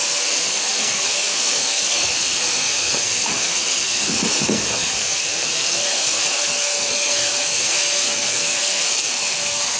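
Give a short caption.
Garden hose spraying a steady jet of water into a plastic kiddie pool, a constant hiss.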